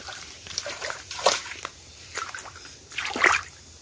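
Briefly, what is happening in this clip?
Hands working in shallow stream water, sloshing and splashing: faint, irregular small splashes and drips, a few sharper ones scattered through.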